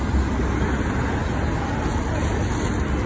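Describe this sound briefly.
Steady street traffic noise with a low rumble underneath.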